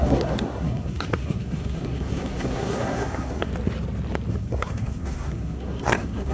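Wind rumbling on the microphone, with a few short crackles from a crumpled plastic snack packet being handled; the sharpest comes about six seconds in.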